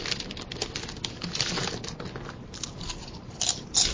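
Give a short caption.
Lay's foil chip bag crinkling as it is handled, with potato chips crunching as one is bitten and chewed.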